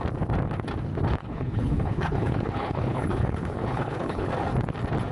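Plow truck driving through snow, its engine running under a heavy rumble of wind on the microphone.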